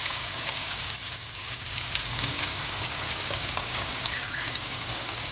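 Chunks of meat frying in hot oil with browned onions in a wok: a steady, dense sizzle, with a low hum underneath.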